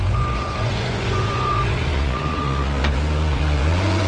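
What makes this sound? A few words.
reversing alarm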